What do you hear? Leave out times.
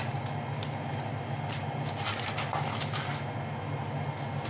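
A steady low hum runs throughout, under intermittent rustling of plastic bags.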